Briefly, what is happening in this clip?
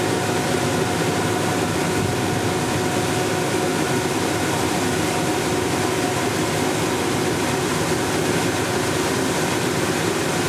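A river tour boat's engine running steadily under way, a constant drone with a rushing hiss over it.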